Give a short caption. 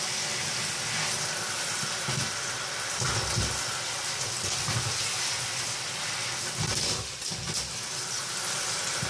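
Handheld shower spray hissing steadily onto a blue-and-gold macaw and the plastic bucket it perches on, with a few sharp knocks and splashes as the wet bird flaps its wings.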